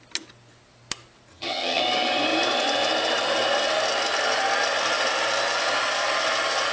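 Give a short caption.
Harbor Freight mini lathe: a few sharp clicks.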